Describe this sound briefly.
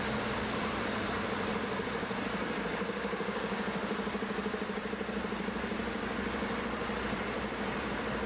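2020 International A26 inline-six diesel engine running on a test stand.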